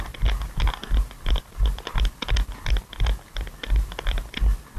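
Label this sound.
footsteps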